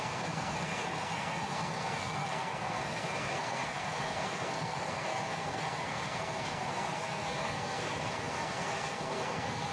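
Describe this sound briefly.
Tejas Rajdhani Express coach running along the track, heard from inside the carriage: a steady rumble of wheels on rails with rail clatter and a couple of sharp clicks.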